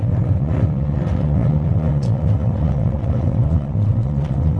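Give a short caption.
Budapest Castle Hill funicular car running along its rail track: a steady low rumble with a few faint clicks.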